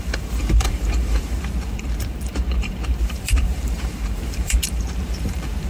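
Low steady rumble of a car cabin, with a brief rustle near the start as a forkful of food is taken, and two sharp clicks about three and four seconds in.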